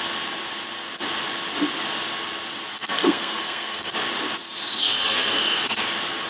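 Computer mouse clicking: a handful of sharp single and double clicks spread over several seconds. A short hiss about four and a half seconds in falls in pitch.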